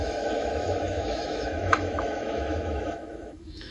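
SNOO smart bassinet running on its calm setting: a steady hiss of white noise over a pulsing low rumble, with two light clicks about two seconds in. The sound fades and cuts off a little after three seconds as the bassinet is switched off.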